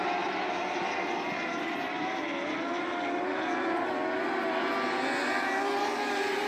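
A pack of dwarf race cars, driven by motorcycle engines, racing on a dirt oval: several engine notes overlap and rise and fall as the cars go through the turns.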